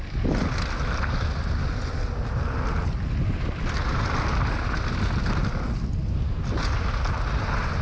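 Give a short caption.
Wind noise buffeting the microphone during a fast mountain-bike descent, rising and falling, over the rumble of knobby tyres on a dirt trail and a few sharp rattles from the bike.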